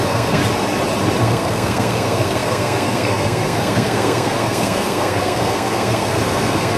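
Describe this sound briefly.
A 1988 Bobst folder gluer and its stacker running steadily at production speed: an even mechanical hum with a faint high whine.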